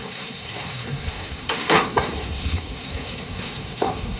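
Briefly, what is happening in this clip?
Wooden spatula stirring and tossing vermicelli in a frying pan over a faint sizzle of frying. The spatula knocks against the pan a few times.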